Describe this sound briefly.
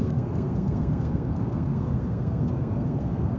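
Airliner engine and airflow noise heard inside the passenger cabin: a loud, steady low rumble with no change in pitch.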